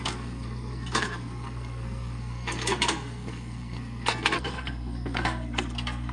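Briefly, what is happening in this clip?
SANY SY55C mini excavator's diesel engine running steadily as it digs.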